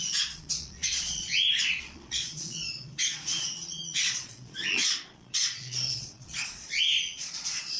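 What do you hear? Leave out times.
Caged parrots, ring-necked parakeets and conures, giving many short, sharp squawks and chirps in quick succession.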